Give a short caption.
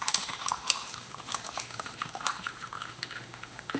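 Goya passion fruit cocktail poured from a can into a tall glass full of ice cubes.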